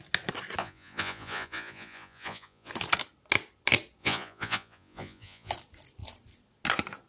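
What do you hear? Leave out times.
A metal utensil scraping and tapping wet cat food out of its container into a plastic bowl, in quick irregular scrapes and clinks with two short pauses.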